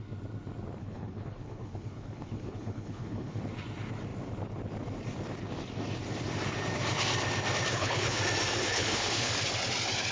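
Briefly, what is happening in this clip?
Diesel-hauled passenger train passing.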